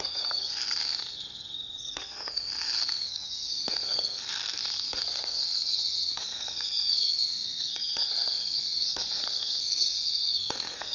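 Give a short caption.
Fireworks display: many whistling fireworks sound at once as a dense layer of overlapping falling whistles.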